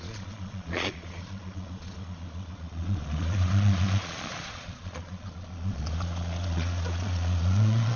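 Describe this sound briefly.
Jeep Grand Cherokee ZJ engine pulling through deep mud.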